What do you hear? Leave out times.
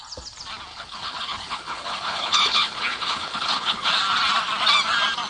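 A flock of geese honking.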